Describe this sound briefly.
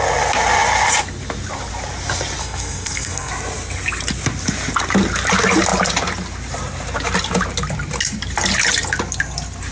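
A plastic sample bottle being dipped and filled in standing cave water.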